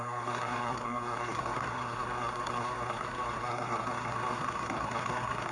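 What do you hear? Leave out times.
Metal lathe running steadily while a grooving tool cuts a slot in the spinning workpiece.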